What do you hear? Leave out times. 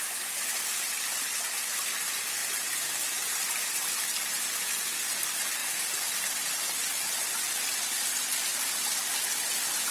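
Small garden rock waterfall splashing and trickling steadily into a koi pond.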